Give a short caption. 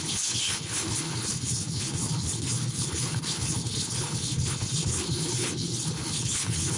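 Carbon-steel nakiri blade (Tojiro Shirogami) being stroked back and forth on a wet King 6000 grit waterstone, a steady run of rubbing, scraping strokes. It is the fine polishing stage of the sharpening, cleaning up the bevel.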